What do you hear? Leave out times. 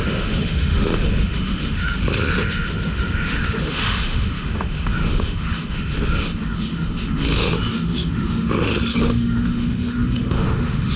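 Cat purring steadily as it is stroked, a sign that it is content, with birds calling now and then in the background.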